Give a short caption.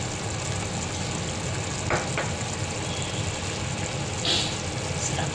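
Chicken livers in soy-sauce adobo sauce simmering in a frying pan with a steady bubbling sizzle.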